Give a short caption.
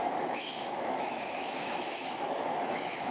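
EF81 electric locomotive and a long string of container wagons passing close by without stopping: a steady loud rumble and rattle of steel wheels on the rails.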